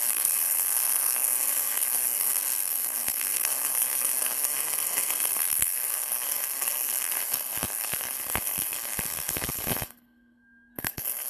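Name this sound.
welder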